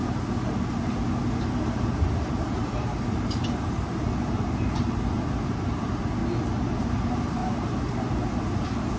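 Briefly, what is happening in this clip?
Steady drone of a commercial kitchen exhaust hood fan over the grill line, with a low hum and a few light clicks scattered through.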